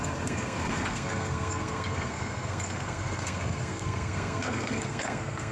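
Hitachi EX200 excavator running, its diesel engine giving a steady mechanical noise, with a few sharp knocks and clanks.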